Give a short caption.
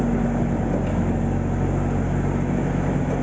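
Yanmar ViO75 mini excavator's four-cylinder diesel engine running steadily as the machine tracks forward, with a few faint clicks.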